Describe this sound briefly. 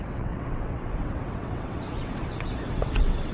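Rural tropical outdoor ambience: a steady high insect drone with scattered bird calls, some of them harsh.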